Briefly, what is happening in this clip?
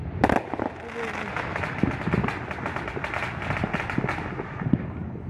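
Fireworks going off overhead: a steady stream of sharp bangs and pops.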